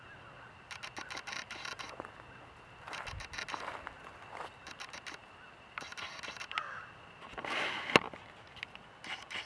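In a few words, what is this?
crow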